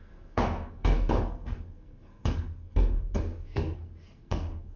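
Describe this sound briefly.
A ball hit against a wall over and over in a volleyball passing drill.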